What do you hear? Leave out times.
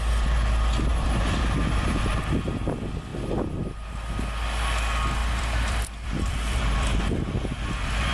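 A Case IH tractor's diesel engine and the sugar beet harvester it pulls, running with a steady mechanical drone and a few constant whining tones. A heavy low rumble of wind on the microphone sits under it, and the sound shifts abruptly a couple of times.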